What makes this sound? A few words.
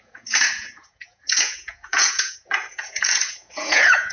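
dog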